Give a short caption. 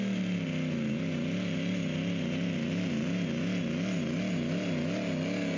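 Turbocharged diesel pickup engine held at full throttle, pulling a sled.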